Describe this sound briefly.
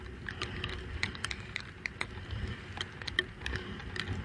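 Irregular sharp ticks of raindrops striking the camera casing, some louder than others, over a faint low rumble from the scooter ride.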